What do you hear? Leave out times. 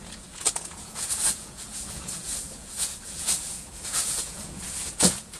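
Woven polypropylene sheeting rustling and crinkling in irregular bursts as it is laid and smoothed flat by a gloved hand.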